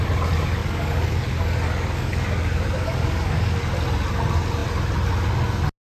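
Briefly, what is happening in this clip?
Steady rush of hot-spring water flowing into an indoor bath, with a low hum underneath.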